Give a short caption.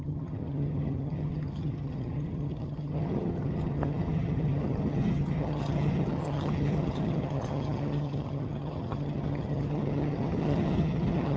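Wind buffeting the microphone of a mountain biker's camera during a fast descent on a dirt trail, mixed with the rumble of the tyres over the ground and a few light rattles from the bike.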